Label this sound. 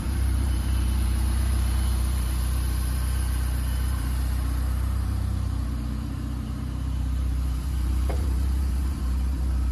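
car engine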